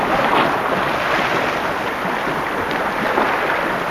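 Sea water lapping and rippling steadily around a drifting boat, with wind buffeting the microphone.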